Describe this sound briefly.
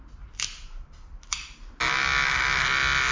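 A few sharp clicks.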